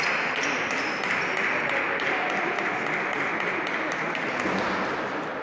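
Table tennis balls clicking on tables and bats from rallies in the hall, short irregular clicks over a steady background noise; the noise drops a little near the end.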